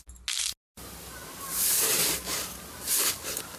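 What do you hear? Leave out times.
Hands squishing and tearing slime. First a pink foamy slime gives a few sharp squishes. After a short break, a blue fluffy slime in a plastic tub is pressed and torn.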